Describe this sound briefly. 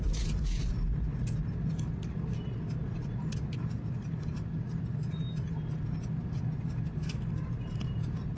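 Diamond-painting drill pen picking up resin drills and pressing them onto the sticky canvas: scattered small clicks and taps over a low steady hum.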